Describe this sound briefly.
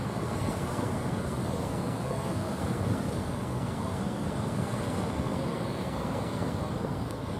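Rough sea surf breaking and washing, with wind buffeting the microphone: a steady rush of noise.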